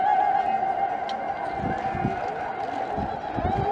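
Women ululating, a high trilling cry held on one wavering pitch that carries on and gradually weakens, with crowd voices underneath.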